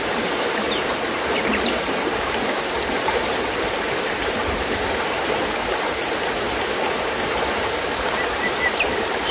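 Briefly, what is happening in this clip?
A shallow, fast mountain river running over stones and pebbles, giving a steady rushing and babbling.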